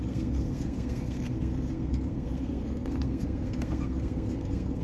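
Steady low rumble of a vehicle heard from inside its cabin, with a few faint clicks.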